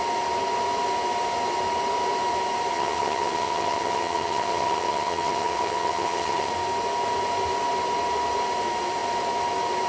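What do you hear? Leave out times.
Hair dryer running steadily with a high whine, blowing hot air onto a phone's back glass to soften the tape adhesive.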